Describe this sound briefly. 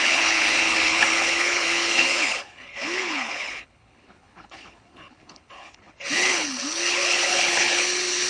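Small electric motors of a toy remote-control excavator whining as the arm and bucket move, the pitch sagging and recovering under load.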